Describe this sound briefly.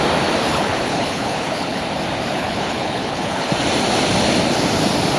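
Rough surf breaking on a sandy beach.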